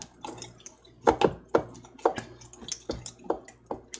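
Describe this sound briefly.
Broth going into glass canning jars: an irregular run of short drips, splashes and light clicks.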